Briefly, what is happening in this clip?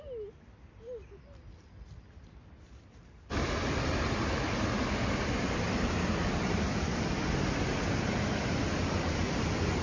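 Two short faint squeaks.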